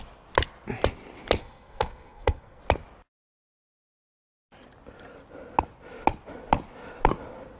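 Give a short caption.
Kindling being split by batoning: a wooden baton knocking on the spine of a knife driven into a split of firewood.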